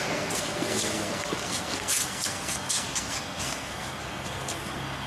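Steady background room noise with rustling and shuffling, broken by scattered light clicks and knocks, most of them in the first few seconds.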